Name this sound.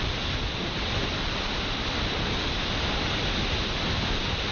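wind noise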